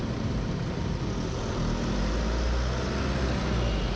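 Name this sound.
traffic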